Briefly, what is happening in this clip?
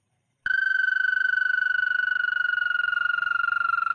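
Lure call of the burung bawangan, a rice-field bird: two short rising notes.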